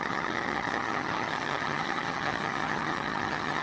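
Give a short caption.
Heavy diesel engines running steadily: a Mercedes-Benz Actros V8 heavy-haulage truck and a mobile crane.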